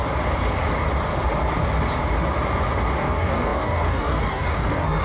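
Steady low rumble of a moving passenger train, heard from inside the coach: the wheels running over the rails.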